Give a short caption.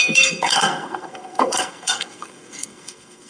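Small metal toy parts, a steering wheel and thin rods, clinking against a glass beaker as they are set into a bath of rust remover: four clusters of sharp clinks with a brief ring.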